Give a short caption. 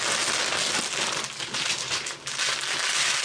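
Plastic packaging of a diamond-painting kit's drill bags crinkling and rustling as strips of small sealed bags are handled and dumped out.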